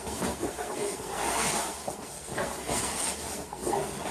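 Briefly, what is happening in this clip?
Fabric backpack rustling and scraping as it is pulled out, turned over and handled, in a continuous run of irregular brushing strokes.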